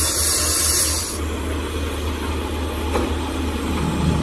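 A heavy engine running steadily at a low pitch under a background hiss; the hiss thins out about one and a half seconds in.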